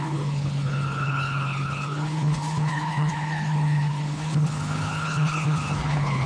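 Car engine held at high revs while its rear tyres squeal and spin in a burnout, throwing up tyre smoke. The engine's note stays steady and the squeal wavers in pitch.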